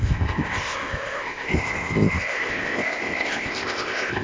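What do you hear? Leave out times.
Traxxas TRX-4 RC crawler's electric motor and gearbox whining as it creeps up rock, the pitch wavering with the throttle.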